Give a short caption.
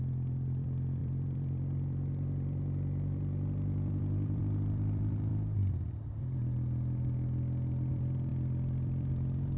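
Kawasaki W800's air-cooled parallel-twin engine through its stock exhaust, heard while riding. It cruises steadily.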